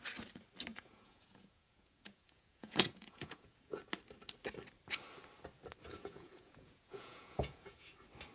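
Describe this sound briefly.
Plastic protective film being handled, torn and pressed over the ends of steel roller drums: faint, scattered crinkling and tearing rustles with occasional sharp taps.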